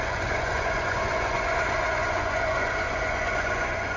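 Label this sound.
van engine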